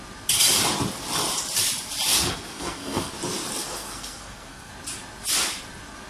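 Ice cubes being scooped from an ice machine bin into a plastic bag: a string of short, irregular crunching, rattling bursts, with a dull thump near the end.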